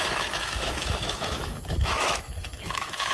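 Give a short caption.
Dry cat kibble being scooped by hand and poured into plastic bottles: a crinkling, rattling patter of pellets on plastic.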